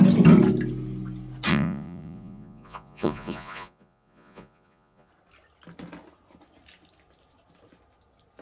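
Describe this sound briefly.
Water pouring and splashing in a few heavy surges.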